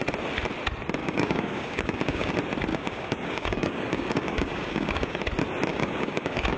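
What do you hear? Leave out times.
Aerial fireworks display.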